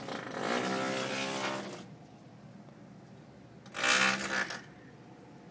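Two loud, buzzing bursts of construction machinery noise, a pitched drone: the first about two seconds long, the second a shorter, louder one of about a second, near the end.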